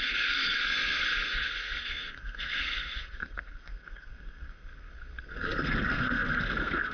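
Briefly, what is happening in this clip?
Scuba diver breathing through a regulator, heard underwater.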